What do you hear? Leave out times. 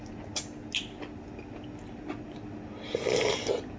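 Close mouth sounds of a person eating: scattered crunches and chewing of crisp-cooked vegetables.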